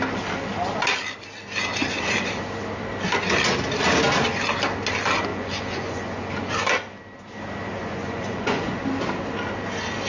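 Long flat metal spatula scraping and knocking against the sides and bottom of a large steel pot as a thick mix of grated ash gourd, milk and sugar is stirred, over a steady low hum. The stirring briefly stops about a second in and again about seven seconds in.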